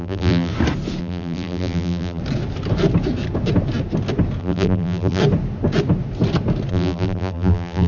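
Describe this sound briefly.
Inside a car.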